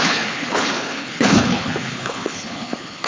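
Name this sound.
baseball glove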